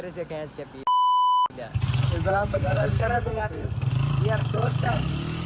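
A censor bleep: one loud, steady, high beep about half a second long, about a second in, replacing the speech under it.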